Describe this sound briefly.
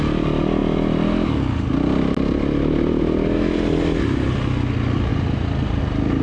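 2020 Yamaha YZ450FX's single-cylinder four-stroke engine being ridden, its revs rising and falling again and again with the throttle.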